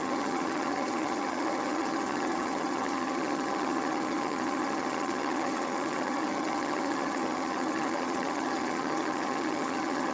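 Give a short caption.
8mm film projector running with a steady mechanical whir and hum.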